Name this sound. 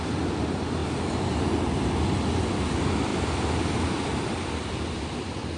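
ocean waves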